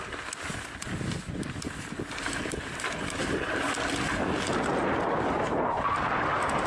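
Mountain bike riding down a dirt trail: tyre and wind noise with frequent sharp clicks and rattles, growing louder about four and a half seconds in.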